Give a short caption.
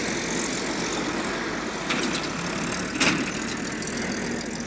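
City street traffic recorded on tape: a steady wash of passing vehicles.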